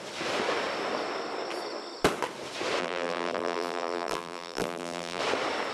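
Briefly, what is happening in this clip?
A 16-shot firework cake firing red, green and coco glitter star shots.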